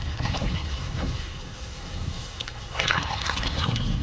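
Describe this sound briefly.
Canoe paddle strokes on calm water.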